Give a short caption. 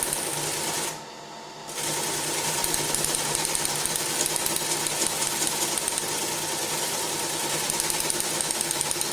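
Teletype Model 28 page printer running at 100 words per minute, its fastest speed.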